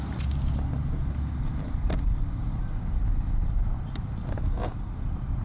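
Wind buffeting the microphone, a loud, uneven rumble, with a few light clicks from handling the battery charger's plastic plug at the scooter's panel.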